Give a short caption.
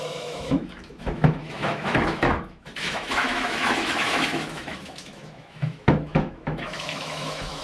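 Bath tap running steadily with water splashing over a vacuum cleaner part being washed, and repeated knocks and clatter of plastic as the part is handled in the tub.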